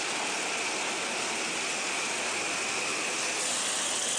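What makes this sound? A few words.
diesel locomotive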